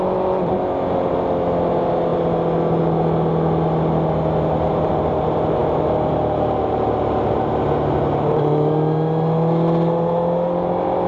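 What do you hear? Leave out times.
Vehicle engine running, its pitch slowly rising and falling as the vehicle speeds up and slows down, with sudden drops in pitch a few times, as at gear changes.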